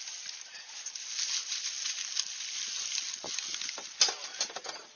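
Dry yellow birch bark being crumbled and ground between the hands into a tinder bundle: a continuous crackly rustling, with a sharper crackle about four seconds in.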